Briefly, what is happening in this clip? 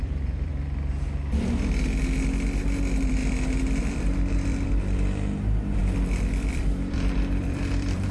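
Diesel bus engine heard from on board, running under load.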